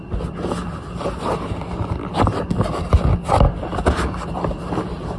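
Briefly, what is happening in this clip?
Hands working a stiff, dried wet-molded leather pad into the cutout of a tooled leather cheek rest on a granite countertop: quiet rubbing and scuffing of leather with scattered small taps.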